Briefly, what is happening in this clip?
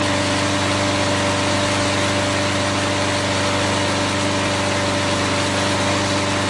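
Small single-cylinder push-mower engine running steadily at a constant speed, its crankcase lubricated with car wax instead of oil.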